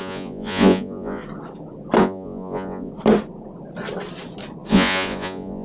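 Short sharp slaps, three of them about a second apart, with brief soft plastic rustles between, as parcels in plastic mailers and small cardboard boxes land one by one on a wooden table.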